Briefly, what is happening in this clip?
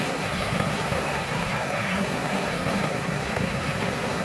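Tractor engine running steadily under load while a front-mounted cutter bar mower cuts standing grass.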